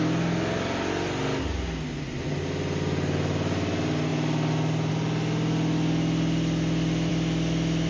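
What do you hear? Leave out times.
1933 Ford hot rod's engine on a chassis dynamometer. It holds steady.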